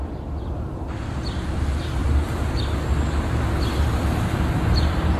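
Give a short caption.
City ambience fading in and slowly growing louder.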